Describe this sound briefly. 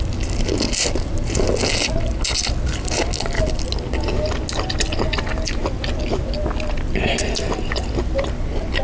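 Biting into and chewing sauce-coated boiled corn on the cob: repeated crunches of the kernels and mouth sounds of chewing.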